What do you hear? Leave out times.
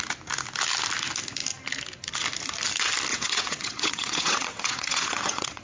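Foil booster-pack wrapper crinkling and tearing as it is pulled open by hand, in irregular crackling bursts.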